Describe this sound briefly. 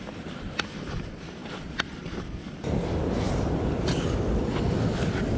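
Wind buffeting the microphone over the sound of surf on a sea-cliff rock ledge.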